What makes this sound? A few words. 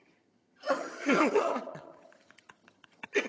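slaps, laughter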